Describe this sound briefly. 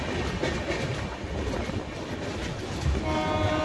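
Passenger train running at speed, heard from an open coach door: dense wheel-on-rail clatter and rushing air, heaviest while running alongside a passing freight train.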